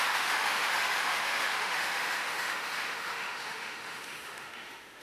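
Audience applauding in a hall, loud at first and dying away steadily over a few seconds.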